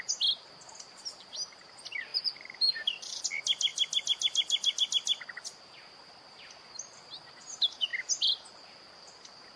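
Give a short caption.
Common nightingale singing.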